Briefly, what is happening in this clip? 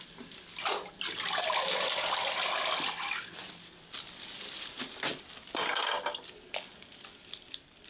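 Water splashing and trickling in a metal bucket as a kokedama moss ball is dipped into it to soak, with scattered small knocks and drips.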